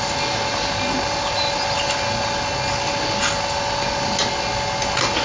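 A few faint clicks of a hand tool on the rocker-arm valve adjuster of a Simson AWO 425 T four-stroke engine as the valve clearance is set, the clearest about four and a half seconds in, over a faint steady hum.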